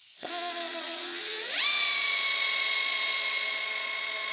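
Handheld drill starting about half a second in and spinning up, then rising sharply to a steady high whine. It is drilling an undersized pilot hole through a guide bushing into the aluminium cylinder head of an air-cooled Porsche 911 engine.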